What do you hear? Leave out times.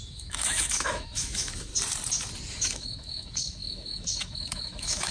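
Insects chirping in a steady high-pitched pulsed rhythm.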